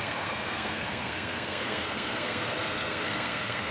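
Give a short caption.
Steady hiss of a hot air rework station blowing onto a flux-covered circuit board while corroded parts are desoldered.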